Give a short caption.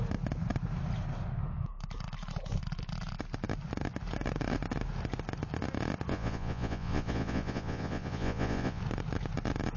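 Fireworks going off.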